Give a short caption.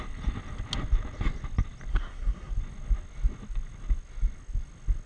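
Bicycle ridden up a road climb, heard through a GoPro: a low buffeting rumble of road vibration and air on the microphone, with a few sharp clicks.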